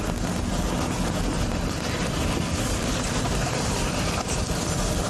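Steady road and engine noise heard inside the cabin of a moving car.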